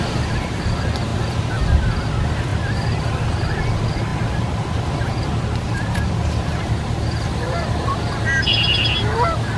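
Marsh ambience: a steady low rumble with faint scattered bird chirps, and near the end a short burst of rapid, high bird notes.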